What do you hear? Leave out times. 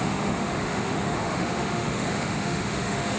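Aircraft engine drone in flight, a steady noise with a low hum.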